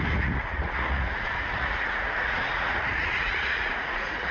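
Hockey skate blades scraping and cutting the ice during fast skating, with wind rushing over a body-worn action camera's microphone. Low knocks in the first second or so.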